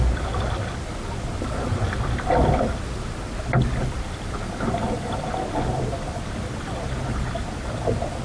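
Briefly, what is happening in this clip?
Kayak paddle strokes: a wooden Greenland paddle dipping and splashing in calm water, with drips between strokes.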